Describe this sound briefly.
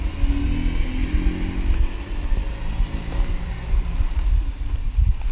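Road traffic passing close by.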